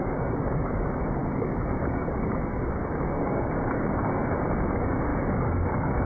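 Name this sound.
ocean waves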